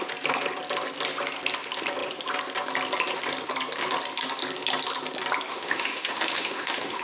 Mériel, France - Water Flowing on a metal collector in the Abandoned Quarry
Il y a une source dans les carrières abandonnées d'Hennocque.
Une plaque de tôle a été placé de façon à récupérer l'eau et à l'amener dans un tonneau.Le tout est recouvert de calcaire depuis des décennies.
Some of the tunnels of the abandonned Quarry Hennocque are flooded.
Here the water felt on a kind of gutter that go into a drum
which is completely calcified, to collect it.
/zoom h4n intern xy mic
5 January, ~10:00